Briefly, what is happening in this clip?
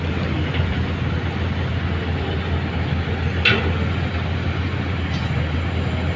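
Kobelco hydraulic excavator's diesel engine running steadily as it digs.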